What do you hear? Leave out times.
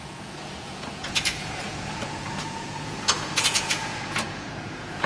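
Socket wrench ratchet with a 17 mm socket clicking in several short runs of quick clicks as it is swung back and forth, running down a rear subframe bolt.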